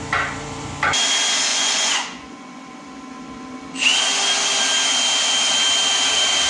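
Handheld electric power tool running in two bursts with a steady high whine: a short run of about a second, then a longer run of about three seconds that cuts off sharply near the end.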